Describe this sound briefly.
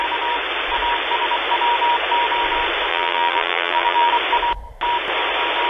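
Shortwave Morse code (CW) signal received on a web SDR: a single beeping tone keyed on and off over steady radio hiss, sending five-letter code groups that are probably from an automatic station. The audio drops out for a moment late on.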